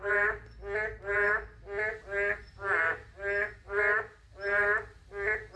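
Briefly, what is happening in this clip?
Boreal digging frogs (Kaloula borealis, maengkkongi) calling.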